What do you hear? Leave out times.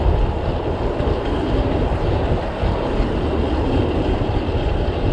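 Steady rumble of street traffic and wind buffeting the microphone, heard from a moving bicycle in city streets.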